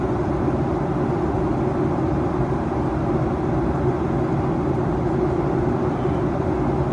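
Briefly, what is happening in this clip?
Steady cabin roar inside a Boeing 737-800 in descent: engine and airflow noise with a constant low hum, and a few faint ticks.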